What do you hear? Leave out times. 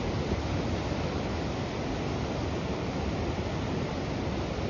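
Brown floodwater pouring over a low dam and churning in the pool below, a steady rushing roar.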